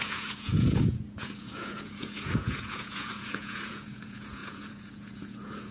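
Plastic bubble-wrap bags crinkling and rustling as they are handled, with a dull low thump about half a second in and a softer one about two and a half seconds in.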